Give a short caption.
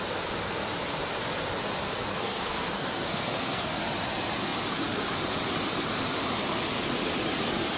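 Waterfall and the stream cascading over boulders below it: a steady rush of falling water that grows gradually louder.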